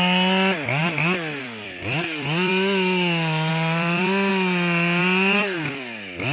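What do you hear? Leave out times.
Husqvarna 572 XP two-stroke chainsaw with a modified muffler cutting through a eucalyptus log at full throttle. It makes several long cuts.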